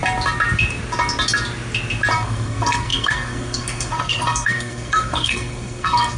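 Shigaraki-ware ceramic suikinkutsu (maru tōkin): water drops falling inside the clay vessel, each giving a short ringing note. Several drops a second land in an irregular patter, at several different pitches.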